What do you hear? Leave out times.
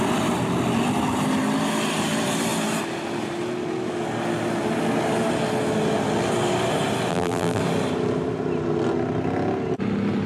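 ATV engines revving hard, rising and falling over and over, as four-wheelers churn through a deep mud bog.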